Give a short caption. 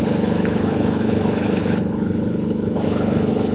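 Steady low drone of an idling engine, holding several fixed tones, with a few faint bird chirps over it.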